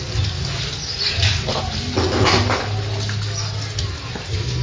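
Small puppy whimpering during a bath, with one sharp, loud yelp about halfway through.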